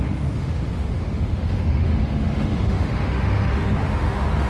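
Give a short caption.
Street ambience of steady road traffic, with wind rumbling on the microphone.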